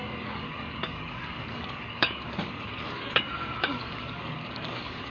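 Chicken livers sizzling in a cream sauce in a pot while being stirred, a steady hiss throughout. A utensil knocks sharply against the pot four times, loudest about two and three seconds in.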